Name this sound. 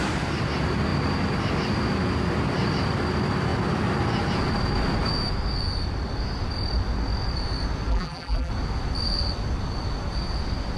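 cricket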